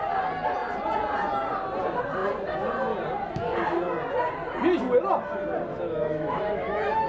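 Several voices of people at a football match talking and calling out over one another, with a louder shout or two about four and a half seconds in.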